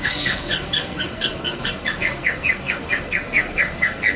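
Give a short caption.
Pet cockatiels and other small parrots chirping.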